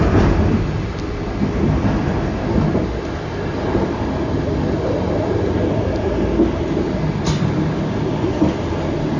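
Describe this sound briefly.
Czech Railways passenger train running: a steady low rumble, with scattered sharp knocks and clanks.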